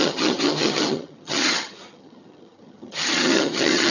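Cordless drill boring a pilot hole into redwood, the bit cutting through the wood in short bursts, then a pause about two seconds in, then one longer run of about two seconds near the end.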